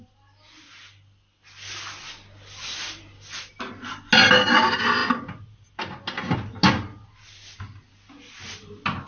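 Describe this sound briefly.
Knocks and a clatter as a glass bowl goes into a microwave.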